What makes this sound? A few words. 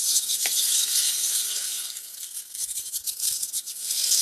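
pouring water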